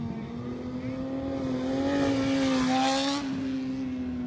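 Sport motorcycle engine held at steady high revs during a wheelie. It grows louder to a peak about two and a half seconds in as the bike comes close.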